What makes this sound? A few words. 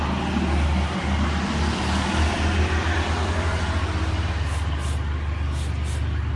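spray bottle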